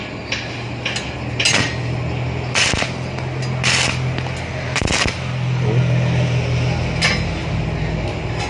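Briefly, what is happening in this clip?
Stick welder striking tack welds that join a steel wire shelf ring to square steel tube legs.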